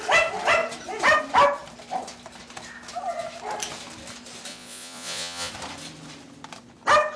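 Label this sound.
dog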